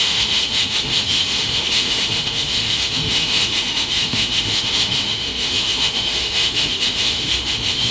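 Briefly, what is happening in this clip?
Nigro external-lock pressure cooker hissing as steam escapes through its valve: a steady high hiss with a fast flutter, the sign that the cooker is up to pressure and cooking.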